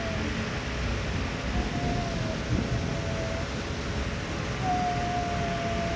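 Steady rushing underwater ambience, a dense low rumble and hiss, with a thin whistling tone that sounds three times, each held for about a second and drifting slightly down in pitch.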